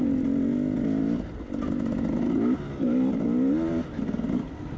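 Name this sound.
dirt bike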